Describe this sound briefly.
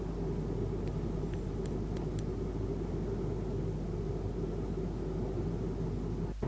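Steady jet airliner cabin noise in cruise, the low rumble of engines and airflow heard from a window seat.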